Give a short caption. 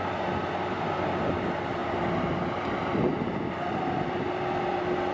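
Maxxi HD NDR 85 rice combine harvester running steadily as it drives across the stubble: an even engine-and-machinery drone with a steady whine on top.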